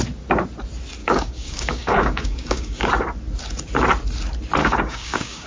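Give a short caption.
Paper pages of a thick book being leafed through by hand, a run of short rustles and flicks.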